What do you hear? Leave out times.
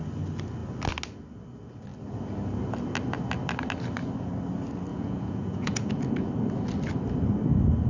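Scattered clicks and crinkles of pliers working at the torn metal foil and casing of a burnt-out lithium-ion battery.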